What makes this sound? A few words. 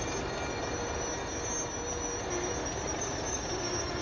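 diesel locomotive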